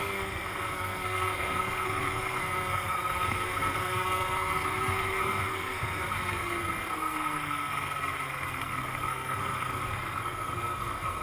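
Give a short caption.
100cc two-stroke racing kart engine running hard, heard from on board the kart, its pitch falling and rising with the throttle through the corners.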